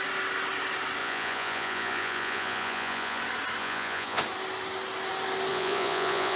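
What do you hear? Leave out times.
Hoover upright vacuum cleaner running with its hose and dusting tool in use: a steady motor hum under a rushing suction sound that rises and falls as the tool moves over fabric and window blinds.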